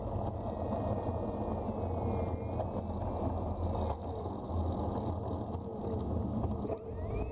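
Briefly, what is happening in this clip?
Electric RC Westland Lysander model taxiing over tarmac, heard from a camera on the airframe: a steady rumble with a faint motor whine wavering in pitch at low throttle.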